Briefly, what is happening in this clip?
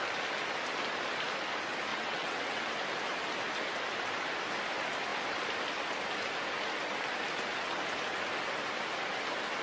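Steady rainfall, an even hiss of rain hitting surfaces, with no change in strength.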